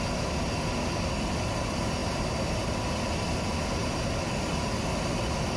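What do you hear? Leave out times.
Steady rushing airflow and engine noise on the flight deck of a Boeing 737-800 on short final approach, even throughout, with a few faint steady tones.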